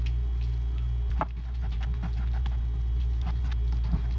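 Silicone spatula pressing and mashing steamed sweet potato against a plate, soft scattered taps and squishes with one sharper knock about one and a half seconds in, over a steady low hum.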